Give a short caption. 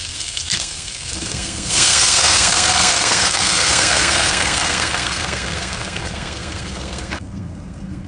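A plastic snack bag crinkling and breaded chicken tenders handled with chopsticks on a wooden cutting board, with scattered light clicks and taps.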